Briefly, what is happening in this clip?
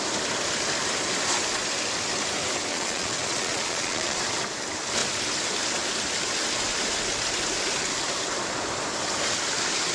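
Steady rushing of a shallow, rippling river's flowing water.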